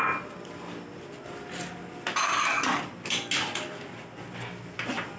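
Dishes being washed by hand: a soapy sponge scrubbing a stainless steel pot, with knocks and clatter of metal pots and dishes on a tiled counter. The loudest burst of scrubbing and clatter comes right at the start, another about two and a half seconds in, then a few lighter knocks.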